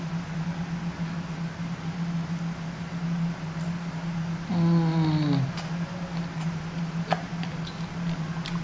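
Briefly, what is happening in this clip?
Eating an almond-coated chocolate ice cream bar.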